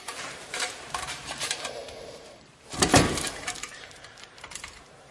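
Stainless steel sheet-metal oven parts and small hardware being handled during assembly: a run of light metallic clinks and clicks, with one louder clank a little after two and a half seconds in.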